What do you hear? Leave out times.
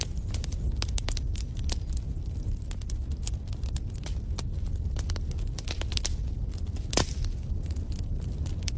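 Log fire crackling in a fireplace: many irregular sharp pops and snaps over a steady low rumble.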